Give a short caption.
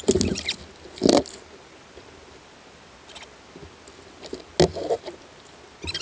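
Scattered knocks, clicks and rattles of fishing rod, reel and gear being handled in a kayak while a smallmouth bass is landed.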